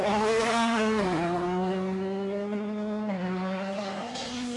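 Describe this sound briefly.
Rally cars with turbocharged four-cylinder engines driving flat out on a gravel stage, revving hard and dropping in pitch through gear changes and sharp lifts off the throttle, with a few sharp cracks and a hiss of tyres and gravel.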